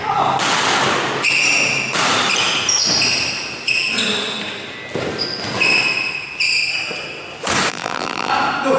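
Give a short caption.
Badminton rally.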